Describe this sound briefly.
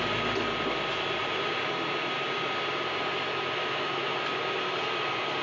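Electric forge blower running steadily, a constant rushing air noise with a steady whine, forcing air into the forge fire.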